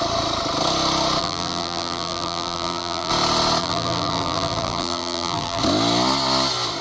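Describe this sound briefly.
Dirt bike engine heard from the rider's seat, revving up and dropping back as it accelerates, shifts and slows.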